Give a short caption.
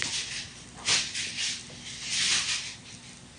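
Ceiling fan coasting down after being switched off: a faint steady hum with scattered sharp clicks, a low knock and a few short rattling bursts.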